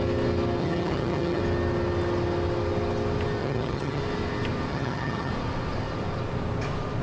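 Background score: a low sustained chord, struck just before, fading slowly, with a few faint clicks in the second half.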